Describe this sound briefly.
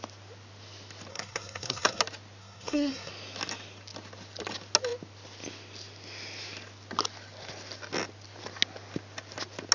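Irregular small clicks and taps of fingers working rubber loom bands onto the plastic pegs of a loom-band loom, over a steady low hum.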